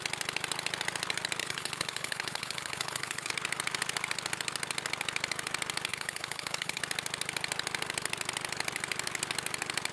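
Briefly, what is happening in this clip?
Bristol Cherub two-cylinder flat-twin aero engine running steadily on the ground, a rapid, even beat of firing pulses, with a few brief gaps in the sound.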